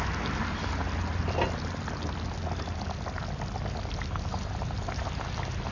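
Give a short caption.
Chicken curry boiling hard in a metal pot: steady bubbling with many small pops, over a low steady rumble.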